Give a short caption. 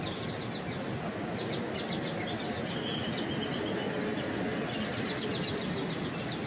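Rose-ringed parakeet giving a few faint short chirps and whistles over steady background noise.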